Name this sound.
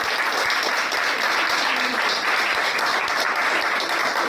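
audience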